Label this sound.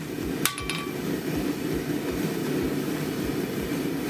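hammer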